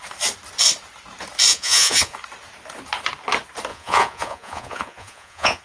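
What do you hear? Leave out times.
Hands handling and pressing a plastic cover and rubber piece onto a motorcycle frame: scattered rubbing, scraping and small clicks of plastic and rubber.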